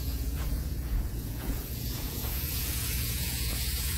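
Tomix N-scale Kintetsu 50000 Shimakaze model train running on its track: a steady hiss of wheel noise, fairly loud for this model, while the motor itself is really quiet.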